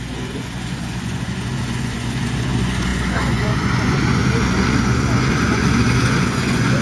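1991 Sampo-Rosenlew 130 combine harvester running steadily while it cuts and threshes winter barley, its diesel engine and threshing mechanism growing gradually louder as it comes closer.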